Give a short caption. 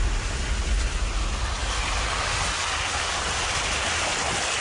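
Vehicle driving slowly through standing floodwater on a dirt track.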